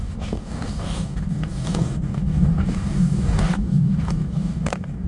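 Footsteps crunching and rustling through dry fallen leaves at a steady walking pace, over a steady low rumble.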